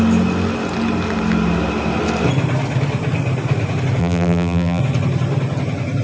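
A steady low machine hum that drops to a lower pitch about two and a half seconds in.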